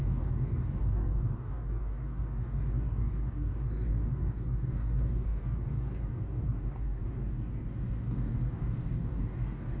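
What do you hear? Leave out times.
Steady low rumble of a car driving along a city avenue, engine and tyre noise heard from inside the cabin.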